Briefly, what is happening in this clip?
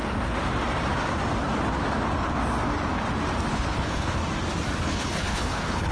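Steady road traffic noise from cars, vans and trucks driving along a busy city street.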